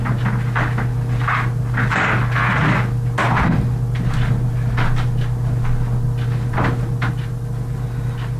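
Young African grey parrot moving about its cage: scattered light clicks and knocks, with a louder rustling clatter between about two and three and a half seconds in, over a steady low hum.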